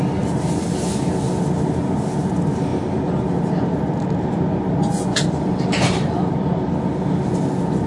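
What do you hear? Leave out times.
Steady low rumble and hum of a train heard from inside the carriage.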